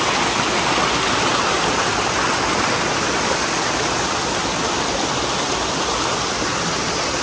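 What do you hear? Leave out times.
Steady rush of falling water from a tall waterfall and its stream, an even hiss-like noise.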